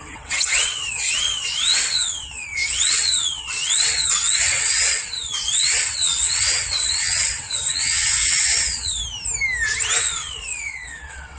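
Dental drill (handpiece) whining at a high pitch. The pitch dips and rises again and again as it works on a tooth, then winds down with a falling pitch near the end.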